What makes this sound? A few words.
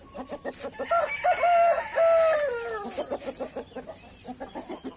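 rooster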